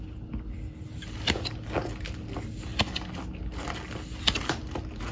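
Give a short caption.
Plastic crinkling and crackling in scattered short bursts, with a few sharper clicks.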